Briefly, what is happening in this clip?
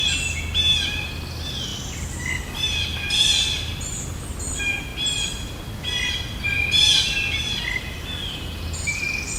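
Several birds calling and chirping together in a busy, overlapping chorus of short repeated notes, over a faint steady low hum.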